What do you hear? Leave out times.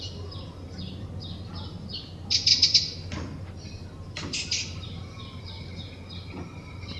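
Small songbirds chirping and twittering in a steady stream of short, high calls.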